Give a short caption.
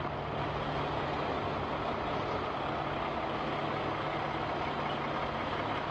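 Semi-truck diesel engine running steadily at low speed.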